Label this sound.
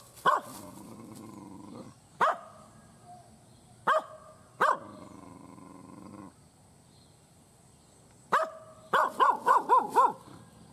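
dog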